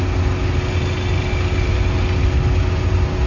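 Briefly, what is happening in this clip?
Steady engine drone of a lake freighter passing close by: a constant hum with a few fixed tones. Wind buffets the microphone in low rumbling gusts.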